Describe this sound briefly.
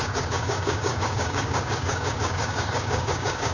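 Steady machine-like background noise with a fast, even pulse that does not change.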